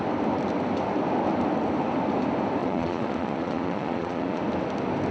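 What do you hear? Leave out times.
Steady rushing road noise inside a moving car on a wet road, tyres on wet pavement and wind, with light rain ticking on the windshield.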